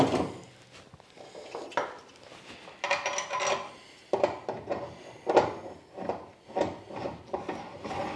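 Irregular metallic clinks and wooden knocks as the wooden front jaw of a Moxon vise is worked onto threaded steel rods and a washer and metal hand wheel are fitted to the rod end.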